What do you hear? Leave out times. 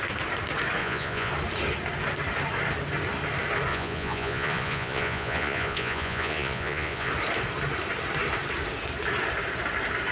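Open wood fire crackling steadily under a spit-roasted whole pig: a dense run of small clicks and pops over a constant hiss.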